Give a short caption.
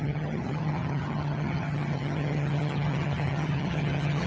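Road traffic passing.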